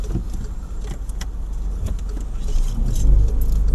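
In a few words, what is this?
car interior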